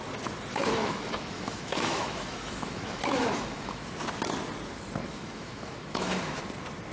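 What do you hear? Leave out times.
Tennis rally.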